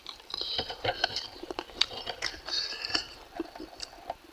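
Close-up eating sounds: chewing, with small clicks and rustles as fingers pick food off a banana leaf.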